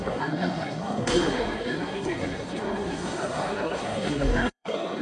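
Cafeteria hubbub: many people chatting indistinctly, with cutlery and dishes clinking. The sound cuts out for a moment near the end.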